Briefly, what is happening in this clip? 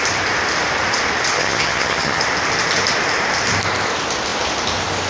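Heavy rain pouring steadily, with occasional sharper drop sounds close by.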